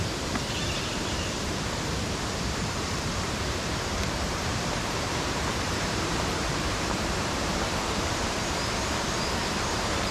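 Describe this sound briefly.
Steady, even rush of falling water from a waterfall and its stream, with no breaks.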